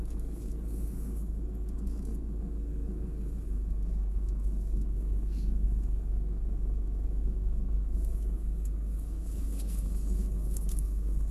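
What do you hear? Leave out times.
Steady low rumble with a constant mechanical hum, like a running engine, holding level throughout with a few faint clicks.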